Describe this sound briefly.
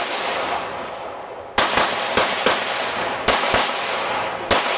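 Rapid pistol fire on a USPSA stage.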